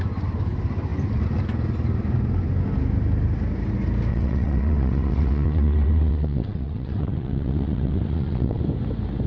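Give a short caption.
Auto-rickshaw running steadily along a road, its engine and road rumble heard from inside the open cab.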